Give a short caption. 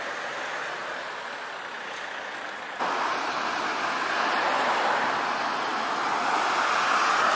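A tram running along a city street over road traffic noise.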